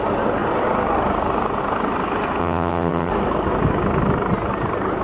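Sea-rescue helicopter in flight, a steady, loud rotor-and-turbine drone.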